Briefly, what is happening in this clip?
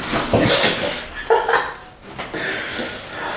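Two people's stifled laughter and breathy snickers, in short irregular bursts, held back to keep quiet.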